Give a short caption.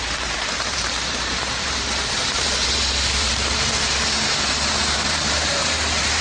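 Steady rain falling on a wet city street, a continuous hiss of drops.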